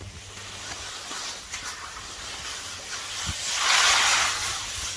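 Skis scraping over packed snow: a hiss that swells and fades about four seconds in, over a low rumble of wind and handling on the microphone.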